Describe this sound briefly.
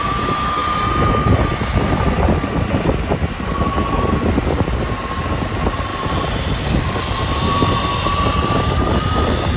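Wind buffeting the microphone of a moving rider, with a steady high electric-motor whine that drifts slowly up and down in pitch.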